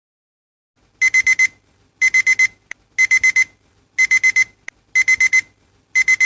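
Smartphone alarm beeping: about a second in it starts, sounding groups of four quick high beeps, one group each second, six groups in all.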